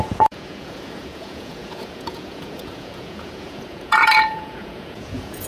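Kitchen utensils clinking against each other while cooking: two short ringing clinks near the start, then one loud ringing clink about four seconds in that dies away over half a second, followed by a few faint light taps.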